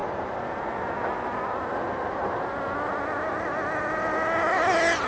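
HPI MT2 nitro RC monster truck's small two-stroke glow engine held at high revs, its whine climbing in pitch and growing louder as the truck approaches. It drops sharply in pitch about four and a half seconds in as the truck passes close by.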